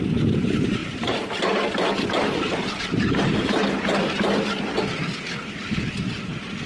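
Ride on a basket chairlift, with wind buffeting the microphone. In the middle there is a run of sharp clacks and rattles over a low hum, as the lift carrier runs through the cable rollers at a tower.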